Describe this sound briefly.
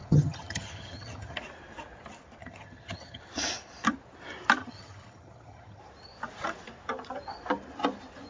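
Handling noise from a flat plastic water bottle and its cup: scattered light clicks, taps and knocks as the cap is worked and things are set down.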